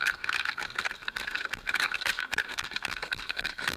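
Rapid, irregular clicking rattle over a steady whine, typical of airsoft electric rifles firing in full-auto bursts.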